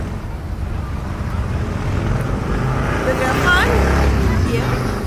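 Low, steady wind rumble on the microphone of the ride's onboard camera as the reverse-bungee capsule hangs and sways, with voices rising briefly around the middle.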